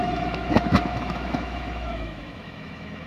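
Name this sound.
dump truck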